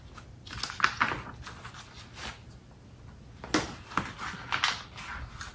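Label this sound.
book pages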